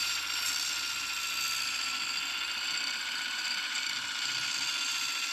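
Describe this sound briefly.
Electric hand drill spinning an abrasive sharpening disc while a steel wood-planer blade, clamped in its sharpening jig, is ground against it: a steady high motor whine under a grinding hiss as the blade edge is sharpened.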